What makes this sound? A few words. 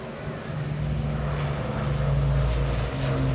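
propeller aircraft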